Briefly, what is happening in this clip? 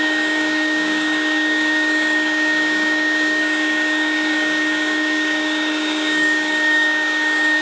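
Bucket-top shop vacuum switched on, whining up to speed and running steadily as the suction for a vacuum-forming table.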